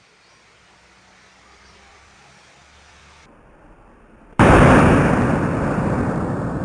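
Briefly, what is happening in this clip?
Sodium metal reacting in a rainwater puddle.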